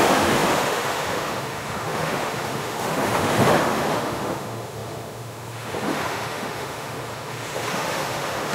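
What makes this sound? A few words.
ambient noise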